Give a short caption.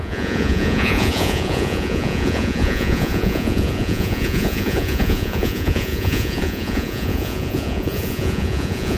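Freight train rolling past, its wheels clacking rhythmically over rail joints under a steady heavy rumble.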